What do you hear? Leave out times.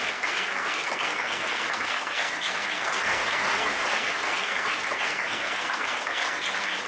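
The last orchestral chord fades out, and after a brief gap a theatre audience applauds steadily with dense clapping.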